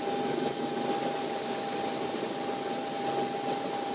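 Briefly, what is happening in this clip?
Bell 430 twin-engine helicopter in steady flight, heard inside the cockpit: a constant hum of engines and rotor with a steady high whine over it.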